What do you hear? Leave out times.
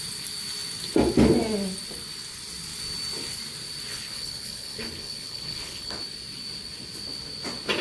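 Chopped onion frying in hot oil in a wok: a steady sizzle, with occasional sharp knocks of a metal utensil against the pan.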